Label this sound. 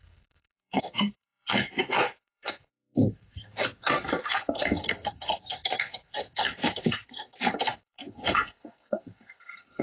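metal parts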